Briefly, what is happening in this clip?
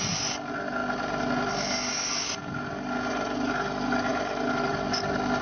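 Bench grinder running with an emery wheel, while a steel twist drill bit is touched to the wheel in several short grinding passes to sharpen its cutting edges.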